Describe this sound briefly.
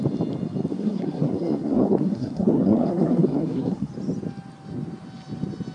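Multiplex Funjet Ultra RC jet's electric motor and pusher propeller whining as the model flies passes, the pitch sliding down and up as it comes and goes. Surges of low rushing noise come and go through it.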